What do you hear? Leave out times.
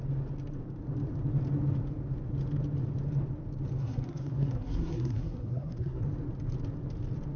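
Car driving at highway speed, heard from inside the cabin: a steady low rumble of engine and tyres on the road.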